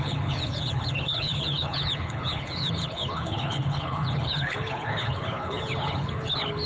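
A flock of chicks peeping constantly, many short high calls falling in pitch, overlapping. Hens cluck lower among them, more from about halfway through, over a steady low hum.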